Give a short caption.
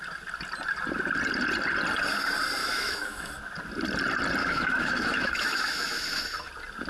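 Scuba breathing heard underwater.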